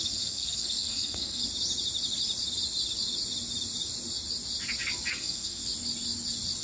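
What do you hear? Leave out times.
Crickets chirping in a steady, fast trill.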